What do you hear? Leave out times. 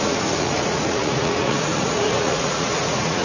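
CH 4070 semi-automatic band saw running and cutting through steel bar with coolant flowing over the blade: a steady hiss with a faint hum under it.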